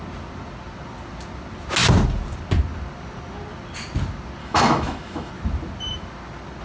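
A golf club strikes a ball off an indoor hitting mat about one and a half seconds in, a sharp crack that is the loudest sound. Just under a second later comes a smaller thud as the ball hits the simulator screen. A few softer knocks follow.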